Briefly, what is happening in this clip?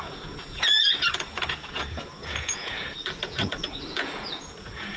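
Pet ferrets playing, with a few loud, sharp, high-pitched squeals.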